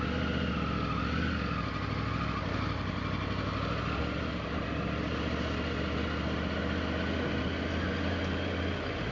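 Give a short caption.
Dual-sport motorcycle engine running under way, its revs rising and falling with the throttle.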